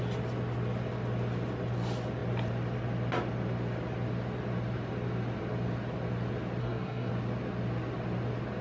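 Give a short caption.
Steady hum of a rolled-ice-cream cold plate's refrigeration unit. Now and then the steel spatulas give a sharp tap against the metal plate as the ice-cream bar is chopped, three of them louder than the rest.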